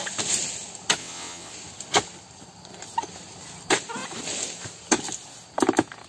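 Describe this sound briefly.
Oil palm harvesting chisel (dodos) on a pole striking and chopping into an oil palm's frond bases and fruit-bunch stalk, about ten sharp, irregularly spaced blows, cutting a bunch loose.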